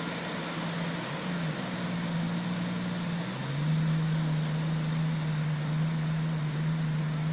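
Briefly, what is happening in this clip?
Jet ski engine running at low speed, a steady low hum that grows louder as the craft comes closer.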